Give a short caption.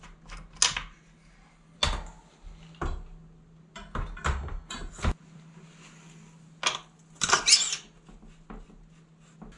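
Metallic clicks and rattles of a bicycle chain and rear derailleur as a rear wheel is fitted into the frame's dropouts.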